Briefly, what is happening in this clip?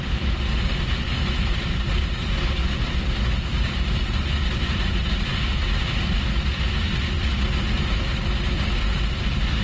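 Kawasaki Ninja H2's supercharged inline-four running at a steady motorway cruise, under heavy wind rush on the bike-mounted microphone. The level stays even throughout, with no change of throttle.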